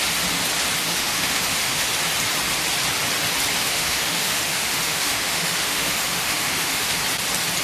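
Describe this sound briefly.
Steady rain ambience: an even hiss of rain with faint scattered drop ticks, unchanging throughout.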